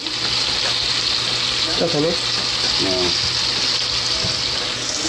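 Sliced zucchini, snow peas and red bell pepper sizzling in a hot stainless steel skillet: a steady frying hiss.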